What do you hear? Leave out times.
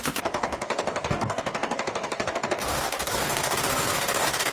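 Sustained fully automatic gunfire from a succession of different machine guns and rifles.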